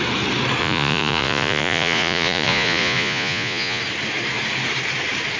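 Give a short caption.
Sugar mill cane carrier, a steel slat conveyor loaded with sugarcane, running steadily and loudly, with a few gliding metallic squeals over the continuous machinery noise.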